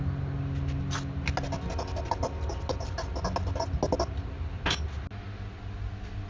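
Stuffing of chopped tomatoes, onions and seasoning being mixed by hand in a stainless steel bowl: a quick run of clicks and light scrapes against the metal from about one to four and a half seconds in, with one more click near five seconds.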